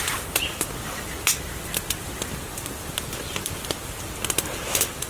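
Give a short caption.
Small campfire of split kindling crackling, with scattered sharp snaps and pops at an uneven pace.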